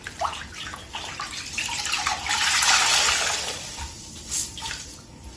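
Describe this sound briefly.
Sudsy water gushing and dribbling out of a large foam sponge as gloved hands squeeze it over a sink holding a pool of soapy water.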